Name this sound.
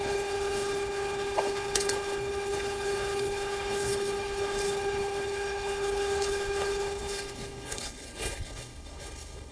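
hum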